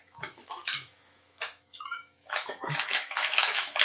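Plastic candy wrapper crinkling as a small candy is unwrapped by hand: a few scattered rustles at first, then a dense run of rapid crinkles from about halfway in.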